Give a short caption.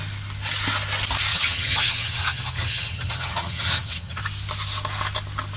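Paper record sleeves rustling and sliding as 7-inch vinyl singles are handled, a disc slid part way out of its paper sleeve, with small taps and ticks.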